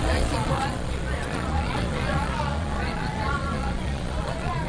traditional markets, vendors selling sound
Sicun Rd, 后里-第一公有零售市場, 22 January